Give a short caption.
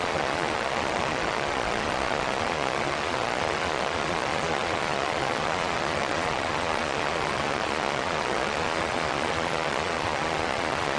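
River water rushing steadily over rocks in shallow rapids: a constant, even splashing rush with no breaks.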